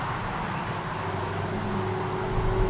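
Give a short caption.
A group of Renault Mégane R.S. and Clio R.S. hatchbacks driving toward the microphone, their four-cylinder petrol engines a steady hum. The sound swells to its loudest.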